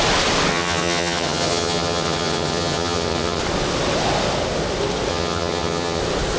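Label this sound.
wind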